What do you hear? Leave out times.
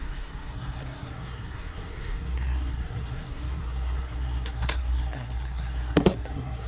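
Hand tools handled on a table: a light click.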